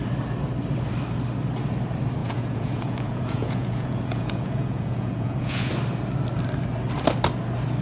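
Supermarket ambience: a steady low machinery hum with a rumble under it, with faint clinks and two sharp clicks about seven seconds in.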